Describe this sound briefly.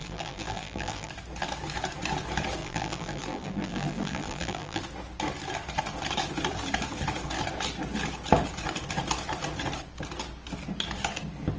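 Wire whisk beating thin muffin batter in a plastic bowl: a steady soft rattle of the wires against the bowl, with a few sharper knocks.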